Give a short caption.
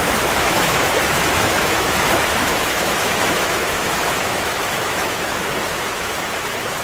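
A steady, even hiss of noise, like rain or static, fading slowly out.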